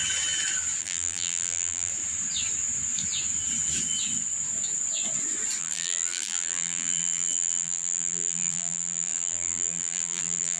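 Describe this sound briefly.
A steady high-pitched insect drone.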